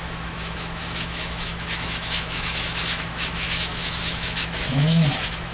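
Lecturer's chalk rubbed and stroked rapidly across a dark drawing surface in a run of quick, scratchy strokes as colour is built up, with a short low hum of a man's voice near the end.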